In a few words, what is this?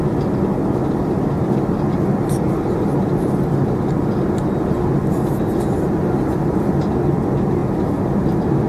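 drone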